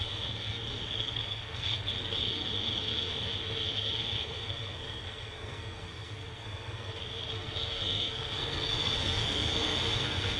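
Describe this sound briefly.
Honda Nighthawk 750 motorcycle's inline-four engine running under way.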